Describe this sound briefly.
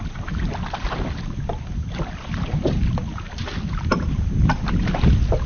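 Wind rumbling on the microphone, with irregular splashing as a hooked bass thrashes at the surface and is scooped into a landing net.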